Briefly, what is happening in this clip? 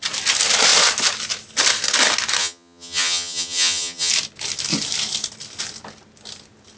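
White tissue paper rustling and crinkling in irregular bursts as it is folded and smoothed around a print into a flat packet, with a few short soft knocks.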